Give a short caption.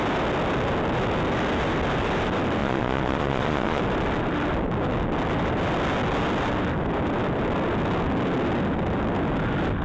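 Wind buffeting the microphone of a camera on a mountain bike coasting fast down a loose gravel road, mixed with the rumble of the tyres over the stones.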